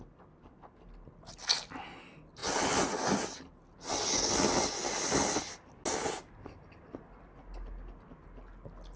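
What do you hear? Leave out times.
A man slurping ramen noodles close to the microphone.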